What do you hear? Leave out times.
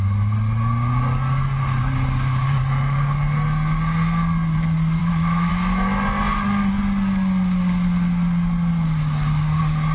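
A sport motorcycle's engine, heard from on the bike while riding fast.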